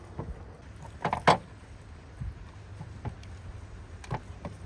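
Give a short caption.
Scattered knocks and clatter of utensils and cookware being handled during food preparation.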